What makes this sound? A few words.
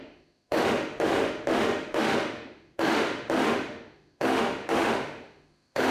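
hammer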